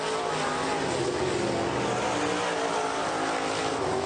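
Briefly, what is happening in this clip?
A field of UMP dirt modified race cars' V8 engines running hard around a dirt oval, loud and steady, their pitch rising and falling as the cars accelerate, lift and pass.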